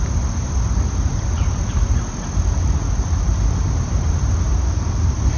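Outdoor ambience: a steady, high-pitched insect drone with a low rumble of wind underneath.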